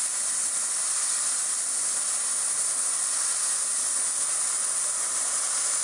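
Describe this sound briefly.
Steady, loud hiss of the assist-gas jet at the cutting head of a 500 W CNC fiber laser as it cuts 2 mm galvanized steel sheet.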